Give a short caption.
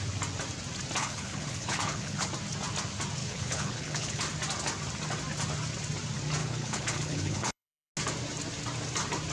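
Steady outdoor background noise.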